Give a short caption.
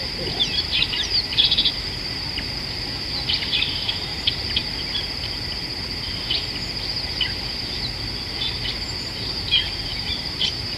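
Many wild birds chirping and calling in short, overlapping notes over a steady high-pitched drone.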